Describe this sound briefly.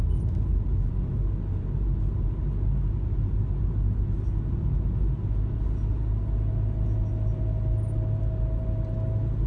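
Car cabin road noise while driving.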